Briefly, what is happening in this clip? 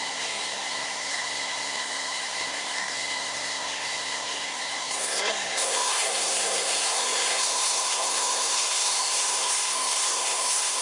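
Electric pressure washer motor running with a steady hum.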